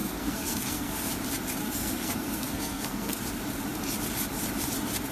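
Steady low background hum, with faint soft ticks and rustles of a crochet hook and yarn being worked into double crochet stitches.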